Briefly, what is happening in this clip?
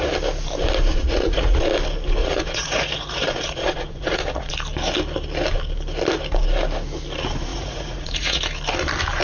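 Close-miked crunching and chewing of powdery frost ice.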